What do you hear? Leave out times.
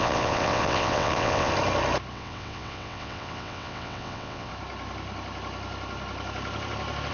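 Old Massey Ferguson tractor's engine running steadily while it pulls a reaper-binder through wheat, growing louder as it comes closer.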